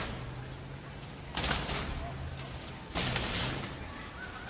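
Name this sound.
corn leaves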